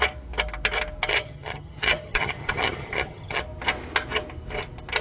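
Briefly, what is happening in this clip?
Hand ratchet clicking in quick, slightly uneven strokes as a bolt in the front suspension is backed out.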